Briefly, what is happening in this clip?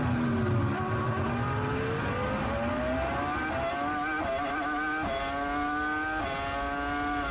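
Onboard sound of a Williams Formula 1 car's engine at racing speed.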